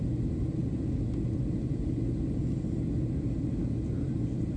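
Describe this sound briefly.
Boeing 737-800 cabin noise heard from a window seat: a steady, loud low rumble of the CFM56 engines and airflow past the fuselage, with a constant low hum, during the descent toward landing.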